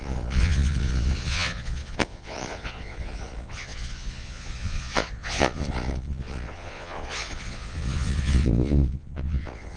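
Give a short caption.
ARRMA Kraton RC monster truck running over dirt jumps on its brushless electric motor: a faint whine that rises and falls with the throttle, tyres scrabbling on loose dirt, and sharp knocks now and then as it lands and hits the ground. A low, gusty rumble of wind on the microphone runs underneath.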